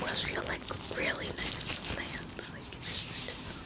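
Latex gloves rubbing and sliding against each other close to a microphone, with short squeaks that glide up and down in pitch in the first couple of seconds and a soft hissing rub about three seconds in.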